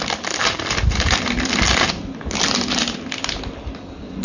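Clear plastic bag crinkling and rustling as it is handled and opened by hand. The crinkling dies down about three and a half seconds in.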